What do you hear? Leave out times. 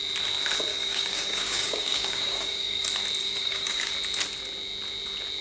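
Crinkling of a plastic bag and scattered clicks of hard plastic parts as a microphone shock mount is handled and lifted out of a foam-lined box. Under it runs a steady high-pitched insect chorus.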